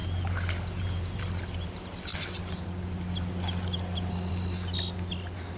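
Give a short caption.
German Shepherd dog paddling through pond water with soft splashing over a steady low hum.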